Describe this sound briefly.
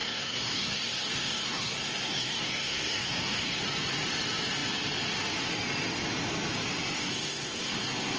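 Industrial bubble-type strawberry washing machine running: the air blower keeps the water in the tank churning with bubbles, making a loud, steady noise with a faint low hum beneath it.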